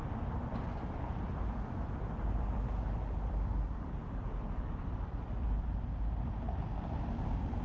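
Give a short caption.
Steady city road traffic, a continuous low rumble and hiss of passing cars and other vehicles.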